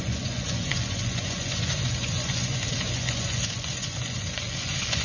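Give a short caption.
Sliced onions sizzling steadily in hot olive oil in a frying pan.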